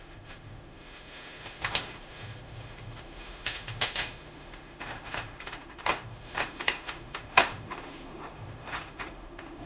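Irregular light clicks and taps of a disposable aluminium foil tray and a plastic sauce container being handled by gloved hands, with a few sharper clicks now and then.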